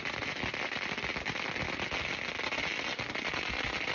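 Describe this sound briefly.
Fireworks and firecrackers going off without a break: a dense, loud crackling and popping with many sharp cracks.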